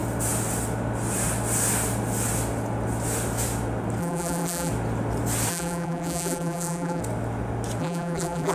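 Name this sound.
mop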